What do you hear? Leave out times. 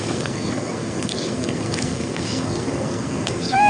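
Macaques foraging at close range.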